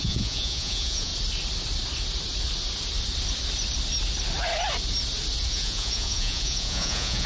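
Lakeside countryside ambience: a steady high chirring with faint repeated chirps over a low wind rumble. A single short bird call rises and then falls about four and a half seconds in.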